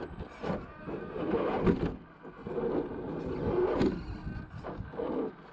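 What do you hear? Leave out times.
Axial SCX10 II 1/10-scale RC crawler's electric motor and geared drivetrain whining in short bursts of throttle, rising and falling in pitch, with frequent scrapes and knocks as the chassis and tyres climb over obstacles.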